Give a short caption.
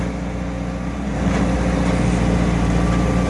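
Recovery truck's engine running steadily while its crane works.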